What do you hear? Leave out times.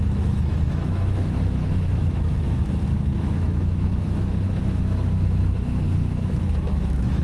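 ATV engine running steadily under way, a constant low drone with no big changes in revs.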